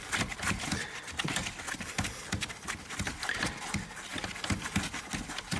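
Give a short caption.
A 16 mm wrench works a seat-belt anchor bolt loose at a car's front seat rail, giving irregular metallic clicks and taps of wrench on bolt.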